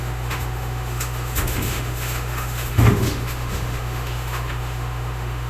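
Wet rubbing and light knocks as a small dog is scrubbed by hand in a stainless steel tub, with a louder short bump about two and a half seconds in. A steady low hum runs underneath.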